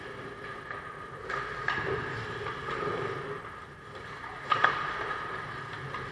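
Ice hockey play on an indoor rink: skate blades scraping across the ice and sharp clacks of sticks and puck, the loudest about four and a half seconds in and another near the end, over a steady hum.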